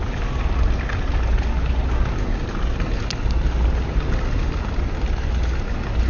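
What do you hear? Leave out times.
Outdoor background noise: a steady low rumble under a light hiss.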